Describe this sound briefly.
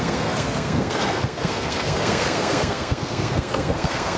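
Strong wind buffeting the microphone over choppy waves washing against a concrete reservoir bank: a steady rushing noise.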